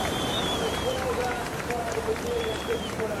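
Steady rush of breaking ocean surf, with faint voices in the background.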